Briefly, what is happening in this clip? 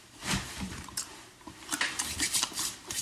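Chewing and crunching of hot-pepper-coated nuts.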